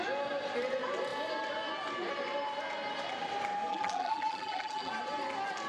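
A crowd of spectators shouting and cheering, many voices overlapping, with some long drawn-out calls in the middle.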